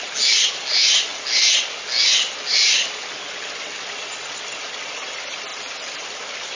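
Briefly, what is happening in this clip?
Steady rushing of a stream, with a bird calling over it.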